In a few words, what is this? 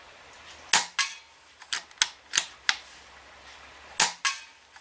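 air rifle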